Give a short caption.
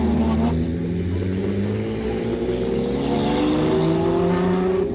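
Race car engine driven hard up a hillclimb.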